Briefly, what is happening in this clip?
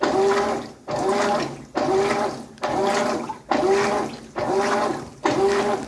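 GE GTW465ASN1WW top-load washer agitating towels in sudsy water.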